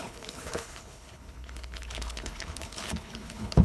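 Cardboard shipping box being handled and brought up onto a table: scattered light taps and rustles, then a dull thump near the end as it is set down.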